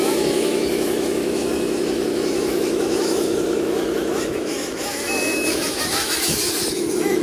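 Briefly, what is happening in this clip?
Radio-controlled 1/14-scale tipper truck driving loaded up a dirt slope, its drive giving a steady pitched drone that wavers a little in pitch.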